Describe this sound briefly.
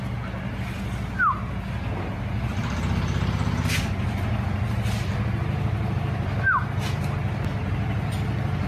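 A steady low mechanical hum, like a running motor.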